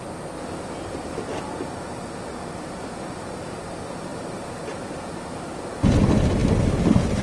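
Steady muffled background rumble heard from inside a car. About six seconds in, it jumps suddenly to a much louder, uneven low rumble.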